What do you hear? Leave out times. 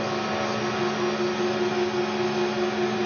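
Multi-spindle CNC router milling wooden cabriole-leg blanks on its rotary axes: the spindle motors hold a steady whine of several pitches over the rushing noise of the cutters chipping wood.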